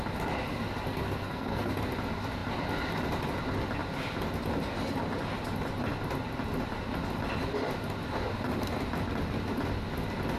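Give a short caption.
Passenger train running along the line, heard from inside the front car: a steady rumble of wheels on rail, with scattered clicks from the track.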